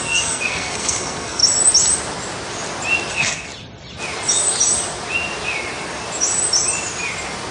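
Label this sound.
bird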